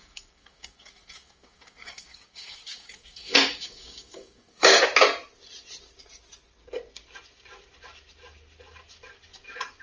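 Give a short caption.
Metal fittings and tools being handled at a Bosch K-Jetronic warm-up regulator's fuel line banjo connections: scattered light clicks and clinks.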